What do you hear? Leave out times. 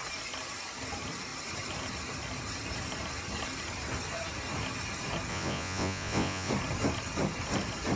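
Victorian LSWR T3 class 4-4-0 steam locomotive 563 working a train, its exhaust beats turning into a quick, regular chuffing with steam hissing.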